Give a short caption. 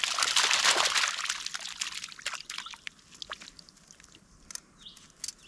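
Water streaming and splashing as a wet yabby drop net is emptied back into a muddy dam.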